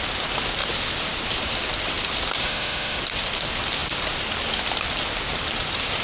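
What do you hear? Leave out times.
Night insects, crickets or katydids, chirping in a high, evenly repeated pulse over a steady hiss, with a few scattered faint clicks.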